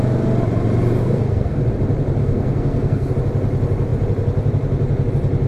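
Yamaha YZF-R3 parallel-twin engine running steadily at low revs as the bike rolls slowly and slows down in traffic.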